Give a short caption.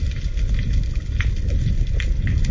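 Underwater sound picked up by a camera in its housing: a muffled low rumble of moving water with constant faint crackling clicks.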